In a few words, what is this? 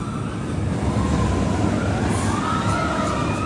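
roller coaster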